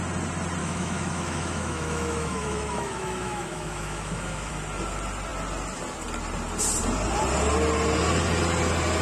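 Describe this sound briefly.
Wheel loader's diesel engine running under load.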